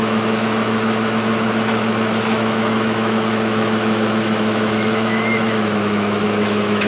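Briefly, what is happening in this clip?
Crawler bulldozer's diesel engine running steadily.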